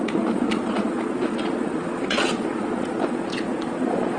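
A metal spoon clinking and scraping against a steel plate of chickpea curry: a few light clicks, and one louder clink about two seconds in.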